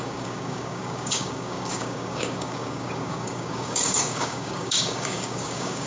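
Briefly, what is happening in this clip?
A person chewing seafood close to the microphone, with a handful of short, sharp mouth clicks scattered over a quiet, steady room hum.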